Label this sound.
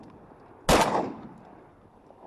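shotgun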